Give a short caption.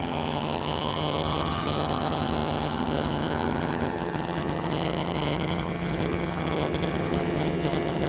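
JR West 223 series electric train pulling out of the station.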